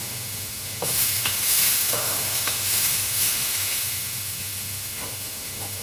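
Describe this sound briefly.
Sliced onion and garlic sizzling in hot oil in a black wok, stirred and scraped with a spatula.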